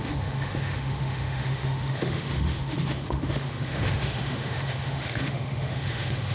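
Handling noise from a rally coilover shock as its neoprene cover is worked on by hand: rubbing with a few scattered light clicks and knocks, over a steady low hum.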